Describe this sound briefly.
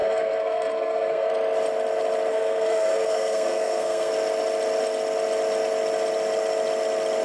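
TV16 metal lathe running steadily, its spindle and gearing giving a constant whine, while turning a duralumin blank.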